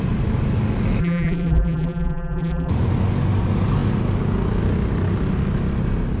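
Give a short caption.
Motorcycle engine running steadily under way, heard with a low rumble of wind on an action camera's foam-covered built-in microphone.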